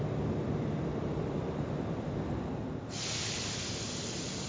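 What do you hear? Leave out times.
Low rumble of a train in a station.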